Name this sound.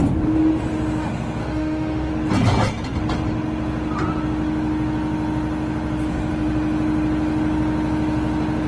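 garbage truck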